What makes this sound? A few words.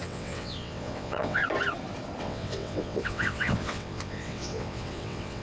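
goose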